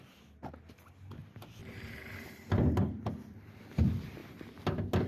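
Several clunks and clicks of a 2003 Hyundai Getz being opened up, its door and bonnet latches worked, spread over a few seconds.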